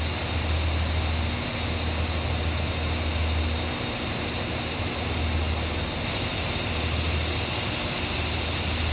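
London Northwestern Railway electric multiple unit pulling slowly out of the platform: a steady low hum and rumble with an uneven throb in the bass.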